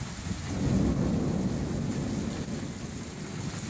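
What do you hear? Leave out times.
Heavy rain falling steadily, with rolling thunder.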